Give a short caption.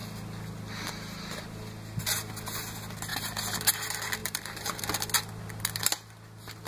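Adhesive tape being pulled off the roll, torn and pressed onto a foam model airplane: scattered crackles, rips and light handling clicks.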